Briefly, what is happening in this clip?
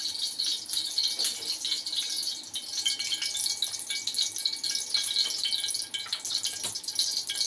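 Cooking oil sizzling and crackling in a wok on a gas stove as it heats before frying.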